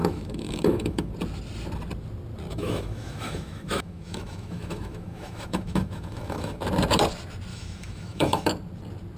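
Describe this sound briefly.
Scattered sharp plastic clicks and knocks with short bouts of scraping: fuel-line quick-connect fittings and an electrical connector on a fuel tank's sending unit being worked loose by hand and with pliers.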